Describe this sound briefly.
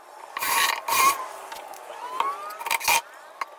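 Cordless impact driver run in short bursts, driving screws through a plywood drawer front from inside the drawer, with sharp knocks between the bursts.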